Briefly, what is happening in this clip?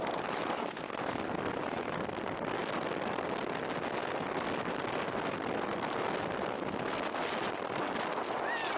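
Wooden roller coaster train running at speed: a steady rumble and clatter of its wheels on the wooden track, mixed with wind buffeting the microphone.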